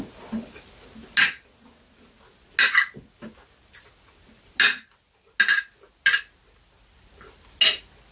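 Metal spoon clinking and scraping against a ceramic plate while scooping rice and stew: about six short, sharp clinks spaced out over several seconds.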